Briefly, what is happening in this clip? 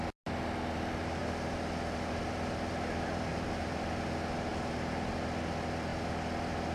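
Steady drone of a light touring aircraft's piston engine and propeller in cruise, heard inside the cabin.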